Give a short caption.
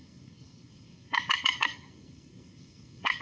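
Moorhen calling.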